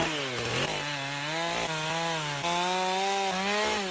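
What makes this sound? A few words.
chainsaw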